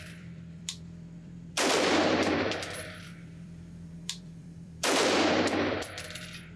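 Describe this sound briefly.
Sig Sauer MCX-Spear LT 5.56 pistol with an 11.5-inch barrel firing slow, aimed single shots.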